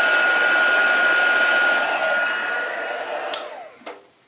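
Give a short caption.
Craft heat tool (embossing heat gun) running steadily, a rush of hot air with a steady high whine, melting clear embossing powder on stamped ink.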